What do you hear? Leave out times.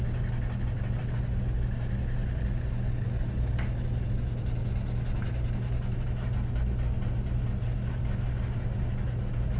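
Graphite pencil and blending stump scratching and rubbing on drawing paper while shading, over a steady low hum.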